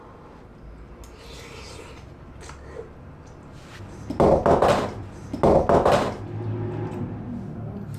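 Two loud bursts of breath about a second apart: a person blowing on a hot spoonful of soupy rice stew to cool it.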